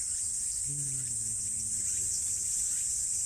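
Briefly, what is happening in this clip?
Steady high-pitched droning of insects.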